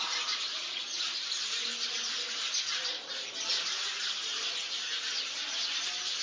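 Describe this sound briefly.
Many birds calling at once in a tree, a loud, continuous dense chatter of high squeals and squawks, with now and then a single call standing out.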